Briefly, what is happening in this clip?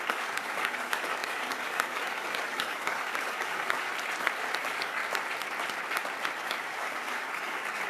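Large audience applauding steadily: many hands clapping in a dense patter.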